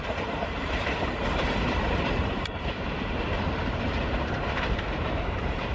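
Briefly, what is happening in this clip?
Passenger coaches of an express train passing close at speed, wheels clattering rapidly over the rail joints.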